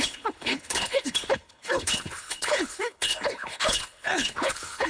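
Fencing blades clashing in a fast bout: many sharp metallic clinks in quick succession.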